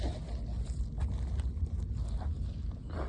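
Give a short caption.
Footsteps and handling noise, soft scattered clicks and rustles over a steady low rumble on a hand-held microphone, as a corrugated RV sewer hose is stretched out along its plastic hose support.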